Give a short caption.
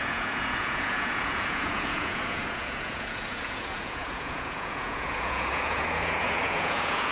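Steady outdoor traffic noise.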